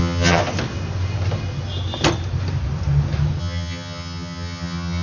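Two sharp metallic clicks, about half a second and two seconds in, from pliers working the spring clamp on a radiator hose, over a steady low hum.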